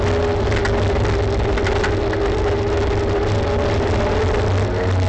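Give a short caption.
Kaabo Wolf Warrior GT Pro electric scooter under way.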